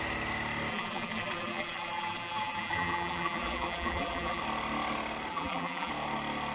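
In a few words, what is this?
power saw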